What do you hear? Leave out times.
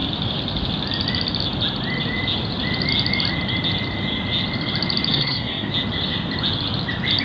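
A steady, high-pitched chirring chorus of small calling animals from the flooded wetland.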